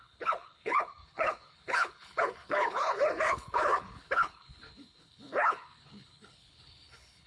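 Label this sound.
dog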